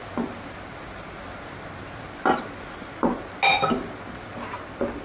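Wooden spatula stirring and scraping onion masala in a nonstick frying pan, with a soft sizzle of frying underneath. Several short knocks of the spatula against the pan come through, the sharpest about two-thirds of the way in with a brief ring.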